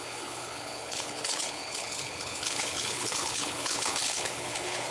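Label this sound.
vacuum cleaner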